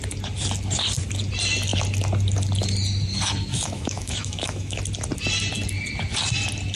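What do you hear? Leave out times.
A skunk chewing watermelon close up, with a faint run of small wet clicks and crunches from its mouth.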